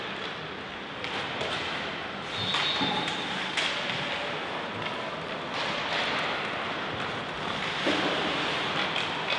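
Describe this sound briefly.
Sounds of team-game play in an echoing hall: irregular sharp knocks and thuds.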